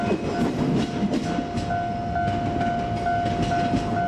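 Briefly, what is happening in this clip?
Japanese level-crossing warning bell ringing steadily while a JR Kyushu 817-series electric train runs past with heavy wheel rumble and clatter over the rail joints.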